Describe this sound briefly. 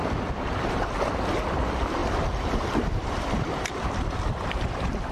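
Steady wind rumbling on the microphone, with water washing against the rocks.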